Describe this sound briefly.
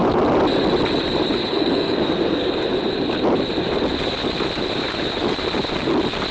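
Hurricane wind and driving rain buffeting a trail camera's microphone: a loud, continuous rushing noise that surges and eases with the gusts. A steady high-pitched whine runs underneath.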